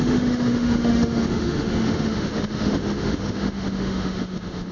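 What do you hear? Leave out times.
Suzuki GSX650F's inline-four engine accelerating hard, its pitch climbing steadily.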